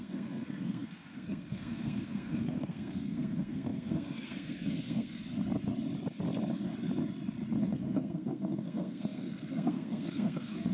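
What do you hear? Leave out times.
Low, steady engine rumble of a harbour tug working alongside a passing ultra-large container ship.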